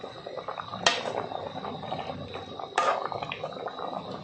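Metal ladle stirring soup in an aluminium pot, the broth sloshing, with two sharp clinks of the ladle against the pot, about a second in and again near three seconds.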